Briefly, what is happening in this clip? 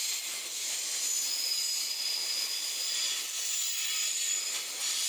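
Loaded container flat wagons of a freight train rolling past.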